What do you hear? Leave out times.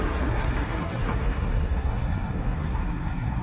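Jet airliners on final approach passing low overhead.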